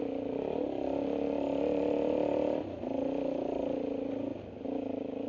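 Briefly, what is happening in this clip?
Dirt bike engine heard from on board while riding a trail, revving up and down under the throttle. The engine note drops off briefly about half a dozen times as the throttle is closed and reopened.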